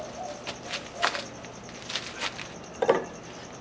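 Dry tinder and fire materials being handled on a wooden bench: scattered light rustles and clicks, with sharper knocks about a second and a quarter in and about three seconds in. A bird calls faintly in the background.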